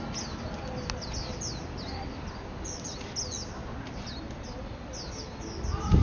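Birds chirping, many short high chirps in quick succession, over a low rumble that swells briefly near the end.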